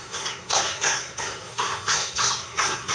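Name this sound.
dog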